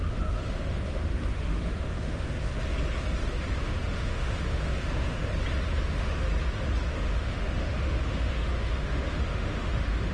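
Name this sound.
water slide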